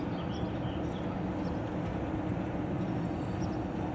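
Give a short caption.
A steady low mechanical hum over even background noise, holding the same level throughout.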